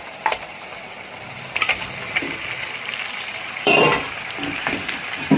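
Raw chicken pieces tipped from a steel bowl into a hot clay pot of fried onions and ginger-garlic paste, with a few knocks of bowl and wooden spatula against the pot. A sizzle sets in about one and a half seconds in, and a loud clatter comes about three and a half seconds in.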